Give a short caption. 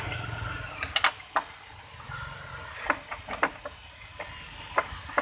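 Socket wrench on a long extension bar working on the engine mount bolts of a Volkswagen Polo: scattered, irregular metallic clicks and clinks, a few in quick little clusters.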